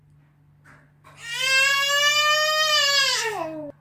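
A single long crying wail starts about a second in, holds a steady high pitch, then slides down in pitch as it ends.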